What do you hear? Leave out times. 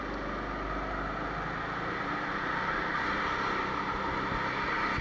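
Go-kart engines running on the track, their pitch rising and falling as the karts speed up and slow down.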